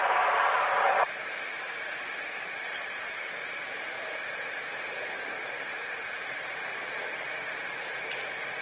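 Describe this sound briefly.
Camping stove burner hissing under the coffee water.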